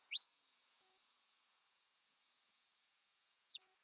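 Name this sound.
whistle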